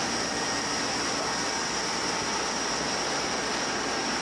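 Steady rushing hiss of running water and aeration in live-seafood holding tanks, with a constant high-pitched whine above it.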